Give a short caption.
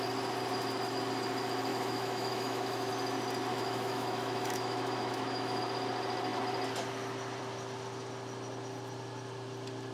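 Metal lathe running steadily with a parting tool cutting off the workpiece.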